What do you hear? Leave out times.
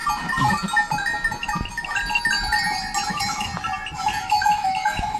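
Goats bleating in a herd pen.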